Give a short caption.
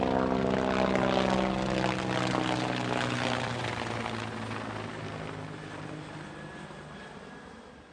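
Propeller aircraft engine sound, a steady drone.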